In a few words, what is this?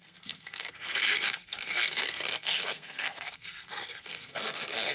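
crochet yarn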